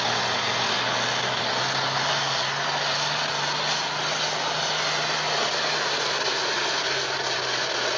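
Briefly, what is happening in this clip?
Ford super stock pulling tractor's engine running flat out under heavy load as it drags a weight-transfer sled. It holds a loud, steady note.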